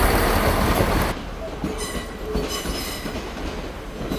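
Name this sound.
train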